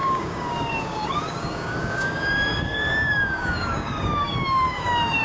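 A siren wailing in slow cycles of a little over four seconds. Its pitch falls slowly, sweeps back up, then falls slowly again, and starts to climb once more near the end.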